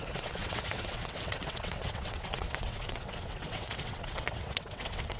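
Quicklime slaking in water in a metal basin, fizzing and crackling with many tiny pops as it boils up and gets hot. A few sharper clicks stand out, with a low rumble underneath.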